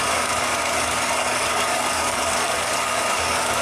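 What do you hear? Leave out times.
Steady mechanical running noise with a constant hum and a light rattle. It never rises or falls and does not change when the shots change.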